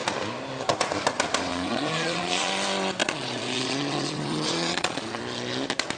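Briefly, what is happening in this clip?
Mitsubishi Lancer Evolution rally car's turbocharged four-cylinder accelerating hard.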